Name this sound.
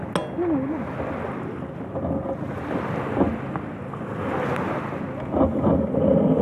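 surf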